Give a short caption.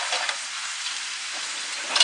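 Concrete crunching and crackling, with many small irregular knocks of falling debris, as a Caterpillar 345C L long-reach excavator breaks apart the top of a concrete silo.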